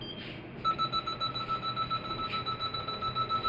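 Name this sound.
lift buzzer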